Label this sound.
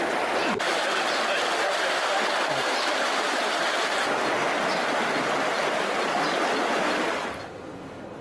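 river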